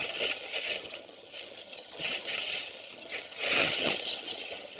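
Footsteps crunching quickly and irregularly through dry fallen leaves, with the crackle of leaves and twigs underfoot.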